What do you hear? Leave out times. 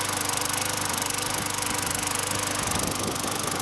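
Craftsman mulching push mower's Eager-1 6.75 single-cylinder engine running steadily at an even speed, just after it has been got working again.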